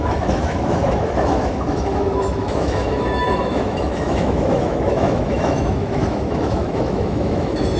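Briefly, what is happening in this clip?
Freight train of covered hopper cars and tank cars rolling past, wheels clattering over the rail joints, with brief wheel squeals now and then.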